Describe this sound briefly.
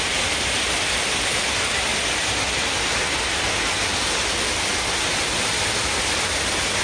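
Steady rush of whitewater from a river's rapids and waterfall, an even, unbroken roar of water.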